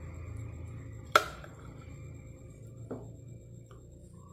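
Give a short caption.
Metal spoon knocking and scraping against a plastic food processor bowl while scooping out cauliflower purée: four sharp knocks.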